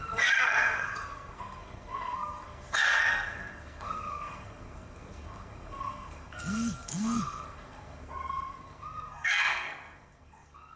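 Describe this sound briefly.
Pomeranian puppies yapping.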